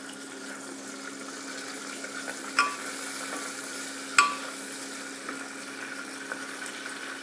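Chopped onion, tomato and curry leaves sizzling in hot oil in an aluminium pressure cooker as a spatula stirs them, with two sharp clinks of the spatula on the pot, about three seconds in and again a second and a half later. The sizzle quietens a little near the end.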